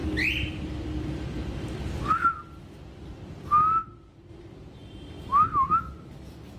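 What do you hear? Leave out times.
Pet parrots calling.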